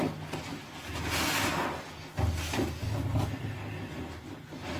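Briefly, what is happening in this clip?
Soapy, foam-soaked sponges squeezed by hand over a plastic tub.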